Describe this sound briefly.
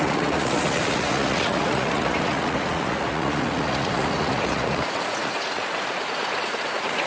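Steady outdoor city noise: a wash of distant traffic with wind buffeting the microphone.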